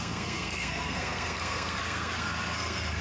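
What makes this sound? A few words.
engine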